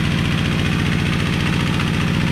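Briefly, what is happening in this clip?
Engine of a homemade four-wheel-drive mini-tractor built from a walk-behind tractor, running steadily while it drags three cultivator tines through the soil.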